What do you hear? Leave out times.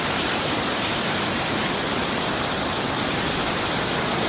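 Fast mountain stream rushing over rocks in a steady loud rush, heard close while wading through the rapids.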